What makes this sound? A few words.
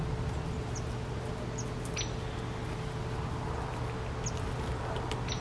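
bird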